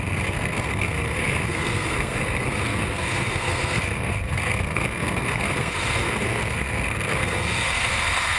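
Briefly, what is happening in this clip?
Loud, steady wind rush on the microphone during skydiving freefall.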